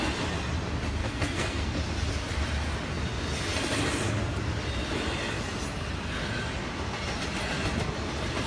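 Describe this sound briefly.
Double-stack intermodal freight cars rolling past at a grade crossing: a steady rumble of the train with the clack of wheels over rail joints.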